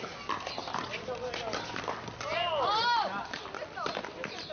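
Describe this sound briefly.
Pickleball paddles striking plastic balls on several courts: sharp, irregular pops, with players' voices in the background.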